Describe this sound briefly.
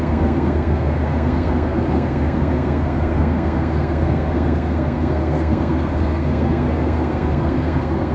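Steady cabin noise inside a Boeing 737-800 at cruise: an even low drone of airflow over the fuselage and its CFM56-7B engines, unchanging throughout.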